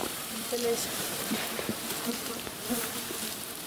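Outdoor meadow ambience: a steady high hiss, with insects buzzing in the grass, soft rustles and a few light ticks. A faint brief voice comes in just before a second in.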